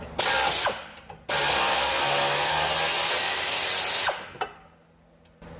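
Power ratchet running, in one short burst and then a steady run of about three seconds, spinning out a brake caliper-mount bolt.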